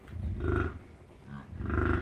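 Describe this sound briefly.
Bison grunting.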